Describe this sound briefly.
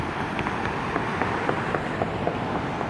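Jet engines of a Delta Air Lines Airbus A320 running at taxi power: a steady rushing noise that builds a little, with crackles of wind buffeting the microphone.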